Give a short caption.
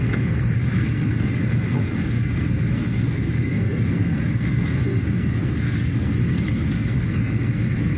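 Steady roar of a jet airliner's engines and rushing air heard from inside the passenger cabin, deep and even, with a faint steady high whine on top.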